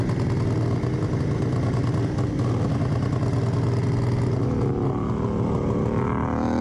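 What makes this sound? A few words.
lawn mower engine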